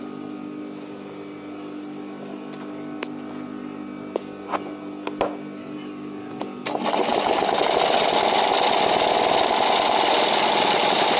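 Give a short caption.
Sewing machine stitching hoop-guided free-motion embroidery, running in spells.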